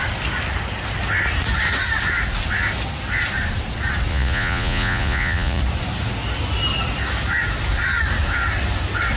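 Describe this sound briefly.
Birds calling in repeated series of short notes throughout, over a low steady rumble.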